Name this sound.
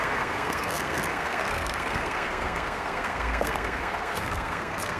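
audience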